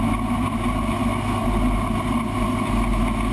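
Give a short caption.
Spec Racer Ford race car engine running hard and steady at speed, its pitch shifting only slightly, with a constant rush of wind and road noise.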